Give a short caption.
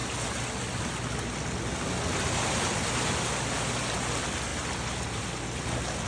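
Water rushing and splashing along the hull of a moving boat, a steady wash of spray, over the even low hum of the boat's engine.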